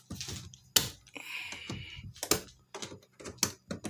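Long-nose pliers gripping and prying at the fasteners in the metal edging of a plywood crate: a string of irregular sharp metallic clicks and taps, with a brief scrape about one and a half seconds in.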